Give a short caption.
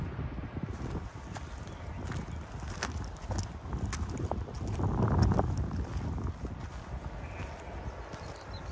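Footsteps of a walker on a dirt and grass path.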